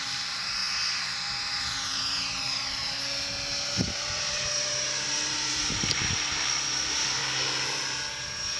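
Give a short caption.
Large nitro-engined RC trick helicopter in flight: a steady high engine whine and rotor buzz whose pitch sweeps up and down as it moves about.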